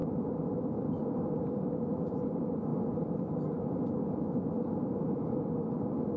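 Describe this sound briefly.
Steady cabin noise of an Airbus A320-232 airliner in flight, heard from a window seat over the wing: the continuous drone of the jet engines and rushing airflow, with a steady mid-pitched hum running through it.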